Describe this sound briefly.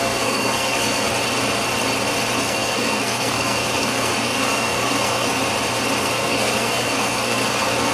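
Metal lathe running with its gearing whining steadily as it turns a steel stud during a light finishing cut.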